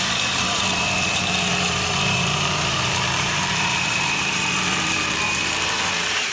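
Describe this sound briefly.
Handheld jigsaw cutting through a plywood sheet, running steadily.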